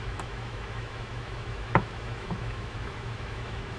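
A screwdriver turning a side-plate screw into a Penn International 12LT reel: a few faint ticks and one sharp metallic click about two seconds in, over a steady low hum.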